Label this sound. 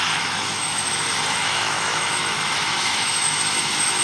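helicopter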